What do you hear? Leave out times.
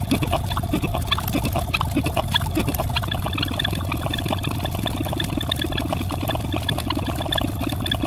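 A dense jumble of many video soundtracks layered at once: rapid clicks and short tones over a steady low hum.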